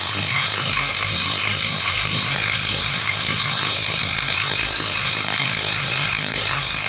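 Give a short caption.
Greenworks 24V brushless cordless impact driver driving a 7/16-inch-head lag bolt into a 4x4 block with no pilot hole. A few short trigger bursts start the bolt.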